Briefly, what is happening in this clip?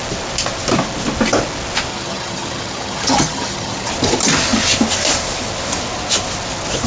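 Kittens scampering on cardboard boxes and a blanket: scattered soft knocks, taps and scuffs, a few at a time, over a faint steady hum.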